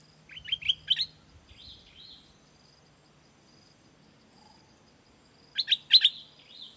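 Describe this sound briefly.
Caged bulbul singing in short bursts of quick, clear notes.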